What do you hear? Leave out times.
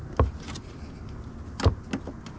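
Hands working an old rubber mounting grommet out of its seat in a car's engine bay: a few sharp clicks and knocks.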